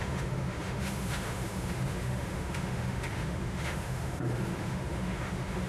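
Pork stir-frying in a large steel cooking kettle: a wooden paddle scrapes and clicks against the metal over a steady low rumble, with one sharper knock about four and a half seconds in.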